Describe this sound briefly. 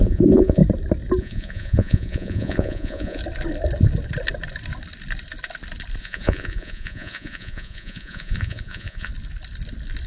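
Underwater sound of a night dive.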